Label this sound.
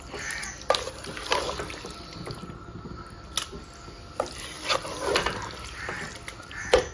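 pressure cooker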